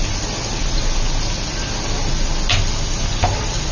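Coated chicken legs deep-frying in hot oil on a low gas flame: steady, even sizzling. A sharp tick comes about two and a half seconds in and a fainter one a little later.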